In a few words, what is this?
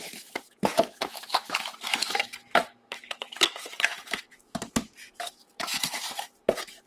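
shrink wrap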